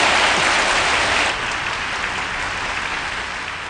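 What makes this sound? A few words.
audience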